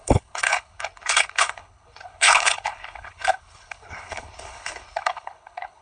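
Hard plastic balls clicking and rattling against the clear plastic body of a cheap ball-shooter toy pistol as it is loaded and handled: about half a dozen sharp separate clicks, the loudest about halfway through, with a softer rustle of handling a little later.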